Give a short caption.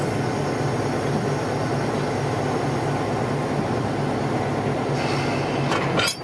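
Moving train heard from an open platform right behind its diesel locomotive: wheels clicking over the rail joints over a steady rumble.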